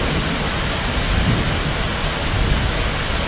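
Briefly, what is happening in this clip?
Heavy rain falling steadily, a constant hiss.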